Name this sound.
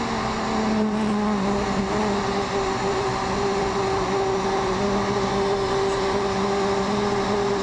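vacuum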